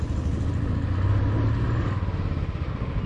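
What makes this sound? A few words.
motorcycle engine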